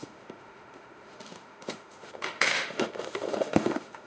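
A cardboard gift box being opened by hand. A few faint clicks come first, and from about halfway there is a run of scraping, rustling handling noise as the box is worked open and its lid lifted.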